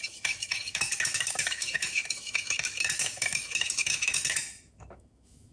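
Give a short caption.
Glass stirring rod clinking and scraping rapidly against the inside of a glass beaker, mixing citric acid into an L-arginine solution.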